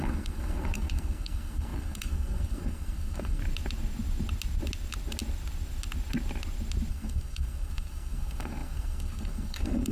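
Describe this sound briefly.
Wood campfire crackling, with many sharp pops and snaps, and wind rumbling on the microphone.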